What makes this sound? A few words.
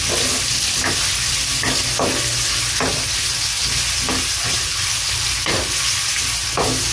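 frying food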